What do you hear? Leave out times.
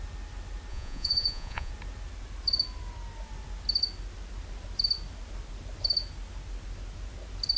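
Cricket chirping at night.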